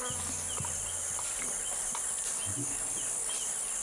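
Steady high-pitched chorus of forest insects, with short chirps repeating every half second or so. There are a few faint clicks, and a low hum in about the first second.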